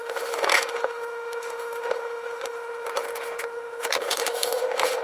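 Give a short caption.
Light taps, clicks and paper rustling as books are handled on a wooden desk.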